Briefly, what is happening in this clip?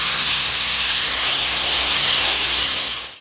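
Ghibli DHR 8 mobile steam generator blasting high-temperature steam through a hand lance: a loud, steady hiss over a low hum.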